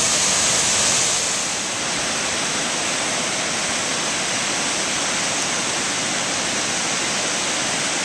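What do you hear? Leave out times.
Waterfall on the Genesee River: a steady rush of white water pouring over a rock ledge into the pool below.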